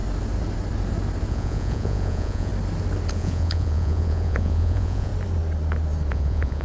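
Jeep engine pulling steadily up a dirt and rock trail, a low drone that grows a little louder about four seconds in, with a few light clicks and knocks from the trail and the vehicle over the second half.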